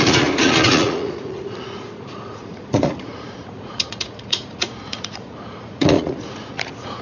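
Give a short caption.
Handling and screwdriver work on a wall-mount fan's metal motor housing and bracket.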